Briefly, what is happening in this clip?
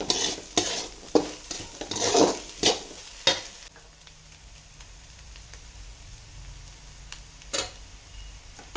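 Metal spatula scraping and clattering against a hammered aluminium wok, stir-frying egg and chopped vegetables in quick runs of strokes with pauses between, over a faint steady sizzle.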